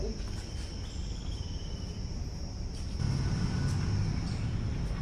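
Insects giving a steady high-pitched drone in the background. A low rumble comes in about three seconds in.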